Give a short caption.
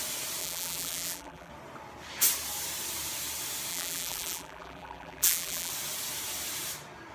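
Gravity-feed paint spray gun spraying in four spells of steady hiss, each opening with a sharp burst as the trigger is pulled.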